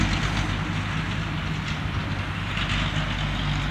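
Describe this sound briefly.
Car engine idling with a steady low hum, under a faint outdoor hiss.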